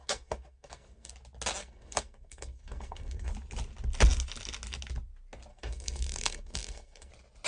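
Clear plastic packaging film being peeled and pulled off a boxed toy: a run of sharp crackles and clicks, the loudest about three and a half seconds in, with a denser crinkling stretch near the end.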